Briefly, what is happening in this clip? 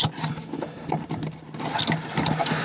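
Thin laser-cut plywood parts of a wooden mechanical puzzle clicking, knocking and rubbing as they are handled and pushed into place, in irregular small knocks with some louder clacks.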